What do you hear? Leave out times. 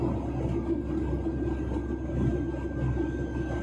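Cabin noise inside a Boeing 737-900ER airliner in flight: its CFM56-7B jet engines and the airflow make a steady drone, with a faint whine that slowly falls in pitch.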